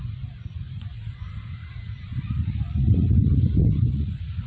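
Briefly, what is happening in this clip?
Outdoor ambience.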